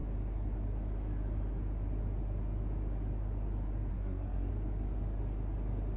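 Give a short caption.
Steady low hum and rumble.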